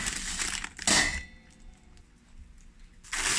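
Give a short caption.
Steel utensils clinking.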